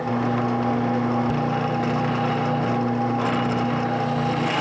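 Drill press starting up and running with a steady motor hum as the hole saw spins. About three and a half seconds in, and again near the end, short scraping bursts as the hole saw's pilot bit meets the brass sheet.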